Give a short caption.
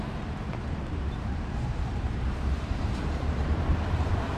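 Rainy street ambience heard from under an umbrella: rain on the umbrella canopy and tyres on wet pavement, with a low wind rumble on the microphone.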